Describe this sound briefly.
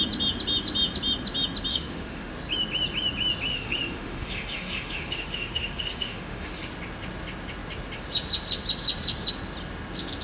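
Songbirds singing outdoors.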